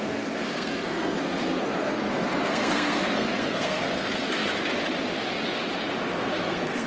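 Loud, steady rushing noise with no break, a few faint clicks in the middle of it.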